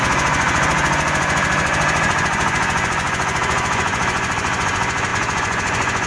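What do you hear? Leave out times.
Horizontal single-cylinder diesel engine running steadily with a knocking clatter, driving a mobile rice huller through V-belts.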